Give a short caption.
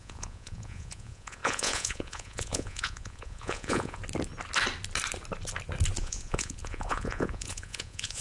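Close-miked wet mouth sounds from sucking and licking a green apple candy: irregular smacks, clicks and slurps, some sharp and loud.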